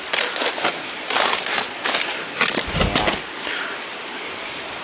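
Several short rustling and clattering handling noises, five or so sharp ones over a few seconds, the loudest about three seconds in.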